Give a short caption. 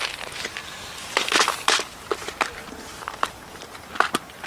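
Irregular sharp clicks and rustling from dry cat kibble and plastic food tubs being handled and set down while cats eat.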